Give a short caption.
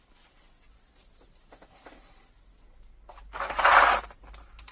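Light clicks, taps and small rattles of hand tools and parts being handled during work on a PS4 motherboard.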